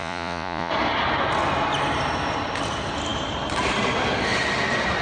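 A handful of sharp, scattered taps echoing through a large sports hall: badminton racket strokes and players' footfalls, over a steady hall din.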